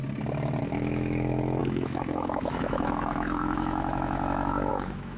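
Mercury 110 outboard motor running under way. It comes up in level about half a second in, runs steadily, then eases back about four and a half seconds in.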